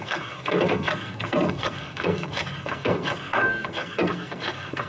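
Car jack being worked under the front of a truck: a run of short clicks and knocks, about two a second, with a brief high squeak past the middle.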